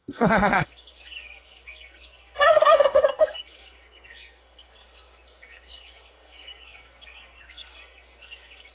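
A turkey gobbling once, loud and lasting about a second, about two and a half seconds in. Faint high chirping carries on in the background.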